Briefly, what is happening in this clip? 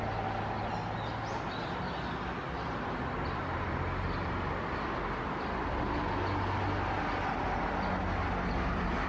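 Jet airliner, an Embraer E175 with twin turbofans, at takeoff power climbing out.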